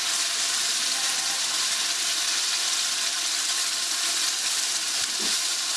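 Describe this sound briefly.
A pot of coconut mixture cooking over a wood fire, sizzling steadily, with a few faint clinks as a steel ladle works in the pot.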